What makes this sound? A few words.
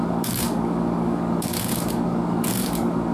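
rotary switch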